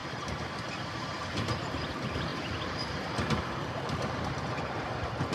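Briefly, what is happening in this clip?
Miniature railway train running along narrow-gauge track, its wheels rattling and clicking over the rails.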